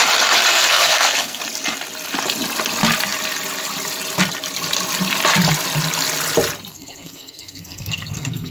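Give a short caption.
Tap water pouring onto a pile of moly-coated jacketed bullets in a plastic colander in a sink, rinsing off the moly water, with the bullets clinking as they shift.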